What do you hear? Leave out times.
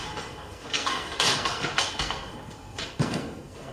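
Clatter and rustling at a steel show-calf fitting chute.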